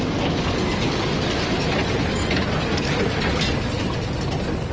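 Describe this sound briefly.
Claas tractor engine running under load as the tractor passes close by, giving way to the steady clatter and rhythmic knocking of a Massey Ferguson 185 square baler working through straw.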